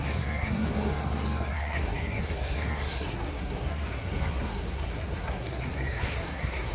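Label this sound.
ambience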